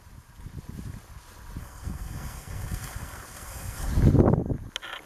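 Wind buffeting the microphone in an uneven low rumble, with some rustling as the person moves through tall grass; it swells to a loud buffet about three-quarters of the way through, then drops back.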